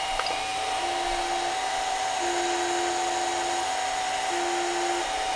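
3D printer fitted with a laser cutting module, running a cutting pass. The head's cooling fan hums steadily with a constant high tone, and the stepper motors whine in three separate stretches, starting about a second in, as the head traces the cut.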